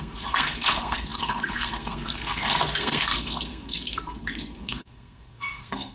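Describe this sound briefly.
Hands swishing and splashing bok choy leaves around in a stainless steel bowl of water. It breaks off suddenly.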